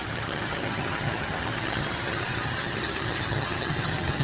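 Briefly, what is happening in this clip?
Shallow muddy stream flowing steadily, water running over rocks.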